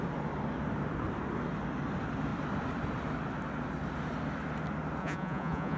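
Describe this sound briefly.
Cars passing on a multi-lane highway: a steady rush of tyre and engine noise, with a steady low hum underneath for much of it.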